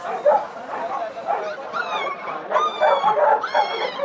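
Caged puppies whimpering and yelping: three short, high-pitched whines in the second half, over the chatter of a crowd.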